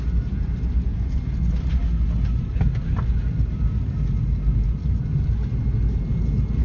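Steady low rumble in the cabin of a McDonnell Douglas MD-88 airliner rolling along the runway after landing.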